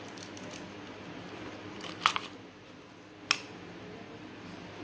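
Light clicks of a small plastic jar and its lid being handled: a quick pair a little after two seconds in and one sharp click about a second later, over a faint steady hum.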